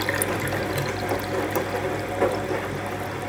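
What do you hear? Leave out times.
Water poured from a plastic jug into a plastic bottle, rising in pitch as the bottle fills.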